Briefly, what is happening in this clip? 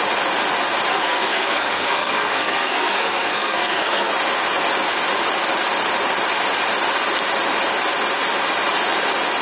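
Steady driving noise of a car on the road, the engine and tyres running evenly, with a strong high hiss on top.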